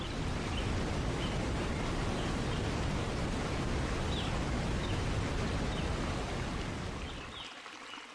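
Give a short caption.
A large waterfall roaring, loud and steady with deep rumble.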